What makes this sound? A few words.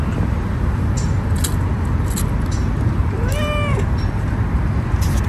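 cat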